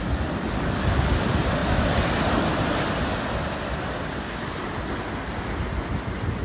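Atlantic Ocean surf breaking and washing up the beach. The wash swells to its loudest about one and a half seconds in and then eases to a steady hiss. Wind buffets the microphone with a low rumble underneath.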